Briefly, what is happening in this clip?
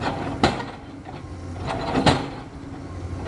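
Komatsu PC210 hydraulic excavator's diesel engine running while its bucket drives steel sheet piles into the ground.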